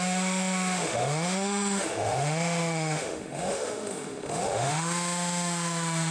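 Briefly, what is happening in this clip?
Two-stroke Husqvarna chainsaw cutting through a log at full throttle on its first run, going through its heat cycles. Its pitch dips and comes back up several times as the throttle is eased between cuts.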